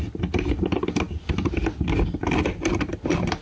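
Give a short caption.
Socket ratchet clicking in several long runs of rapid ticks as it is turned back and forth, undoing the bolts that hold a scooter's plastic underseat storage bin. Single metallic clicks and taps fall between the runs.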